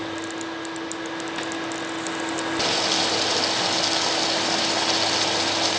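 Spatula stirring in a wok with faint clicks over a steady hum. About two and a half seconds in, this gives way to a louder, steady sizzling bubble as the fish curry boils down in the wok.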